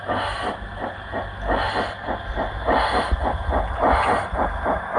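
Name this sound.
model locomotive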